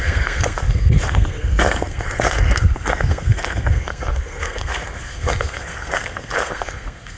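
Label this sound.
footsteps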